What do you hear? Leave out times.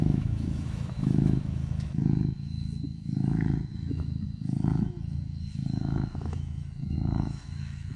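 Cat purring close up.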